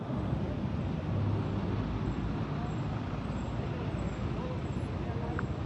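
Steady road traffic noise, an even rumble and hiss, with faint voices in the background.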